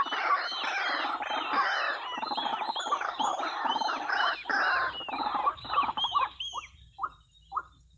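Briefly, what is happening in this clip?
White-breasted waterhens calling.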